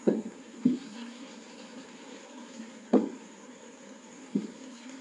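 Marker writing on a whiteboard: faint strokes with four short taps or knocks, the loudest about three seconds in.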